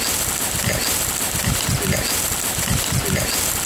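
Gloved hand mixing dry spice powders and salt in a steel bowl: an irregular run of soft low thuds and rubbing, a few each second.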